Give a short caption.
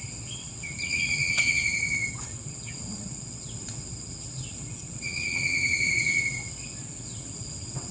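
Steady high-pitched insect drone.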